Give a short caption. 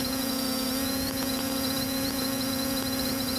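Quadcopter drone's electric motors and propellers buzzing steadily.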